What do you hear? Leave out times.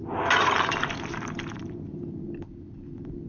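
The opening of the freestyle video's audio.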